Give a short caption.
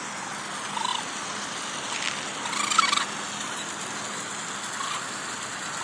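Juvenile raccoon separated from its family, giving short, high-pitched distress cries at irregular intervals, about a dozen, some in quick pairs, over a steady background hiss.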